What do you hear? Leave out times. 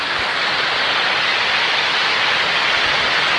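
Swollen river in flood rushing past, a steady, even wash of fast water with no change in level.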